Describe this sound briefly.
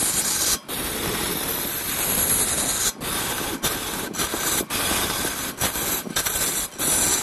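Wood spinning on a lathe while a tool abrades it, giving a harsh, steady scraping hiss.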